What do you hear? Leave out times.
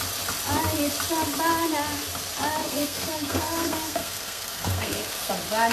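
Food sizzling in a hot frying pan, stirred and turned with wooden utensils that scrape and click against the pan.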